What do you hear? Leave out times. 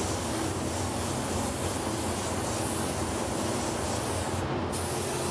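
A paint spray booth's ventilation runs with a steady low hum and rush of air, under the hiss of an Iwata LPH-80 gravity-feed spray gun laying down candy paint.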